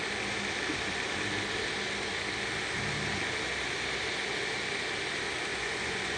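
Biqu B1 FDM 3D printer running, its cooling fans giving a steady whir with a faint steady high tone; the stepper drivers and extruder are barely audible, and the fans are the loudest part of it.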